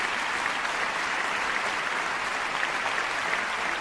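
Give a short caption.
Concert-hall audience applauding steadily, a dense, even clapping of a large crowd.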